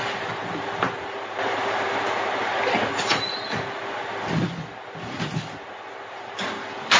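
A wooden spoon stirring and scraping chopped vegetables around a metal sheet pan, with a sharp clack about three seconds in as the spoon is laid down. Near the end comes a loud clunk of the oven door being opened.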